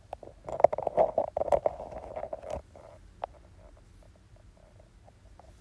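Rustling and clicking close to the microphone, densest from about a half to two and a half seconds in, then a few faint scattered clicks.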